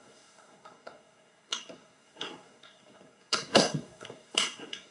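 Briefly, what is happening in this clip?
Small steel parts handled and screwed by hand onto a threaded rod: a run of light metallic clicks and rubbing as nuts and a threaded tube are turned on the threads, with a few sharper knocks.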